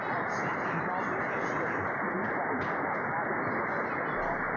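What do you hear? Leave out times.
Shortwave radio receiver hiss from an RTL-SDR clone dongle tuned across the 40-metre amateur band.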